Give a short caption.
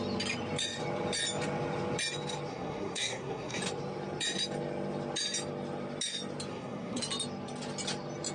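Repeated sharp metallic clinks and knocks as bent rubber hoses on their metal forming rods are handled and set down on a concrete floor, over a steady hum.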